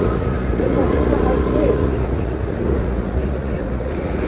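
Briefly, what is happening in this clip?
Steady low rumble of a Suzuki scooter riding slowly in traffic, its engine mixed with wind on the microphone.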